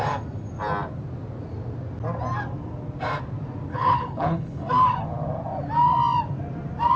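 Black swans giving a series of short honking calls, about one a second, some bending slightly in pitch.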